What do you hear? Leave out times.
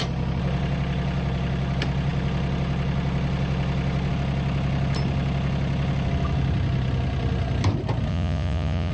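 John Deere 750 compact tractor's three-cylinder diesel engine idling steadily.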